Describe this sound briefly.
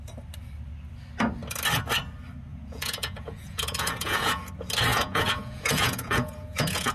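3/8-inch drive ratchet wrench, extended with a cheater pipe, clicking as it is worked back and forth on the nut of a homemade all-thread bushing press, slowly pressing a suspension bushing.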